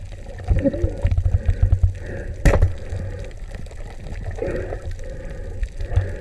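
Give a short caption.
Underwater sound of a diver swimming with a speargun: a low rumble of water moving against the camera housing.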